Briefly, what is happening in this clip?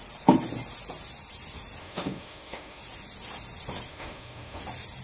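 A steady spraying hiss of running water, most likely a shower spray rinsing down the bathroom during cleaning.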